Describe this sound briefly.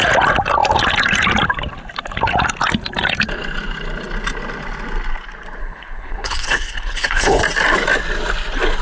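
Small outboard motor on an inflatable dinghy slowing down.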